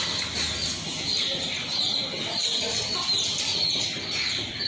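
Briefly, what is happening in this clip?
Chickens in a pen: soft clucking under a steady run of short, high chirps.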